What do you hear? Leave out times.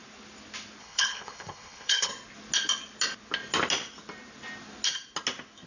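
Metal spoons clinking and scraping against small bowls as seasonings are measured and stirred together.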